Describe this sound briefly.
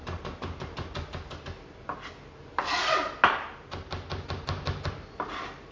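Chef's knife rapidly chopping parsley finely on a plastic cutting board, a quick, even run of light chops. A few short, louder scrapes of the blade on the board come in between.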